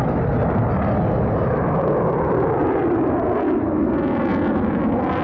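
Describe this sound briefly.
Lockheed Martin F-35A's single Pratt & Whitney F135 turbofan running in afterburner as the jet climbs away overhead: a loud, steady jet roar whose tone slowly shifts.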